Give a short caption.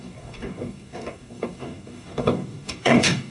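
Hand screwdriver turning a tiny screw out of the sheet-metal back panel of an electric fireplace: scattered small clicks and scrapes of the tip in the screw head.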